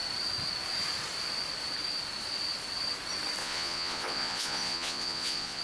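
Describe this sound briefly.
Crickets trilling in a steady, continuous high chorus.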